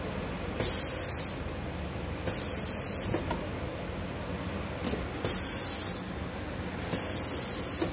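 Hinge riveting machine cycling four times, each stroke marked by a short burst of air hiss, with sharp metallic clicks between the strokes over a steady low machine hum.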